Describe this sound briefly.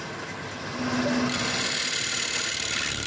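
Flat steel scraper cutting the inside of a wooden tray spinning on a lathe, a steady dense scraping of wood. The scraping breaks off briefly several times.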